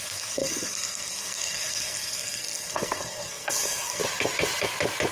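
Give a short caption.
Potatoes, onions and chillies sizzling softly in oil in a pot as poha (flattened rice) is tipped in from a steel dish.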